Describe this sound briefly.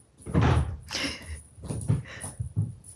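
Soft, irregular thuds and knocks of a kitten scampering and pouncing on a hardwood floor while chasing a string toy.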